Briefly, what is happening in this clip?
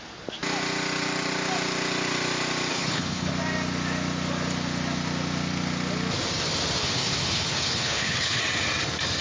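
Field sound from several cut-together shots: a civil-protection truck's engine and spray pump running steadily, with the hiss of a disinfectant hose and people talking at times. The sound changes abruptly at each cut, and one short stretch is quieter.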